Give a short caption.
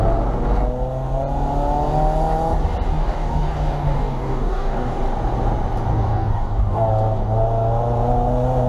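Renault Twingo engine heard from inside the cabin on a sprint run, revving up hard several times and dropping back between, as it accelerates out of bends and through the gears and lifts off for corners.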